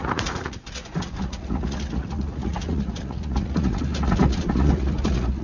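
Vehicle driving slowly over a rough paddock: a steady low rumble with frequent irregular knocks and rattles.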